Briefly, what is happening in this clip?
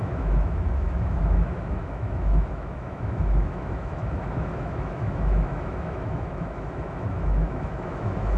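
Torrential rain pounding on a car's roof and windshield, heard from inside the car as a steady rush, with the windshield wipers sweeping.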